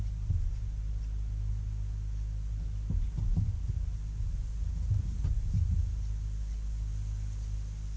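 Steady low hum of a boat's motor, carried through the deck to a camera mounted on the bow, with a few dull knocks on the deck about three and five seconds in.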